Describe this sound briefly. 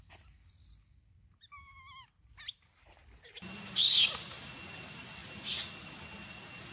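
Baby monkey crying.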